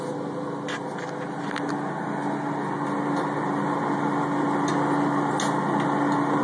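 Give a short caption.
Steady electric hum of a soda vending machine running, a constant low tone, with a few light clicks and knocks from the machine being handled.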